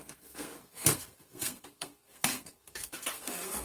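The plastic back cover panel of a Lenovo IdeaCentre all-in-one is handled and offered up against the case, making plastic clacks and scrapes. Two sharper knocks come about one second and two and a half seconds in.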